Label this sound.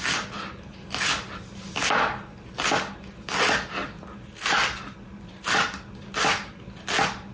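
knife chopping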